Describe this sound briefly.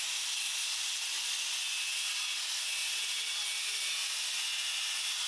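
Handheld angle grinder cutting into the steel of a car's front-end structure, running with a steady, high, hissing grind that does not let up.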